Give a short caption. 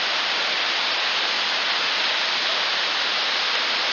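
Steady rushing of a waterfall, an even wash of noise with no distinct events.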